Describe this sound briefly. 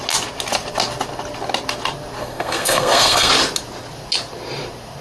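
Plastic VHS cassette shell being handled and opened: scattered light clicks.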